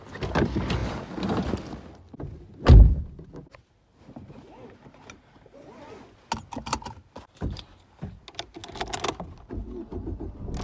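Handling noises: rustling, then one loud, deep thud about two and a half seconds in, followed by a run of sharp clicks and rattles.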